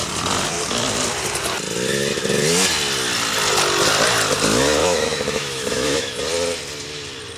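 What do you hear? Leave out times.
Enduro dirt bike engines revving as the bikes ride past one after another.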